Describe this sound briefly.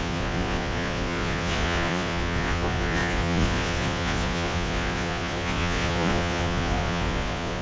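Steady rain falling on trellis foliage and ground, a continuous even patter.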